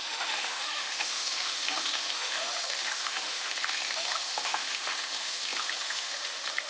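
Roasted peanuts, curry leaves and green chillies frying in hot oil in a pan. They sizzle with a steady hiss and crackle as they are stirred.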